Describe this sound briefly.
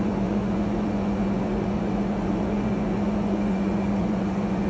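Steady hum of hydroelectric power plant machinery, with one strong low tone and a faint high whine above it, unchanging throughout.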